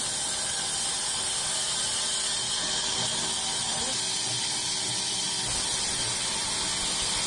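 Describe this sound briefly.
Sawmill band saw running steadily as its blade rips lengthwise through an acacia log: a constant machine hum under a high hiss.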